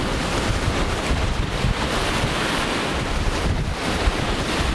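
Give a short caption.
Wind buffeting the microphone in a loud, continuous low rumble, with surf breaking on the shore.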